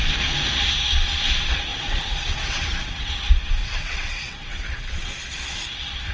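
Wind buffeting a GoPro's microphone during a downhill ski run, a low rumble under the steady hiss of skis sliding on packed snow.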